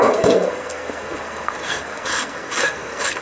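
A steel cleaver scraping the skin of a slab of raw pork belly in short repeated strokes, about two to three a second, starting about halfway through. Near the start there is a louder splash of water, with flowing river water underneath.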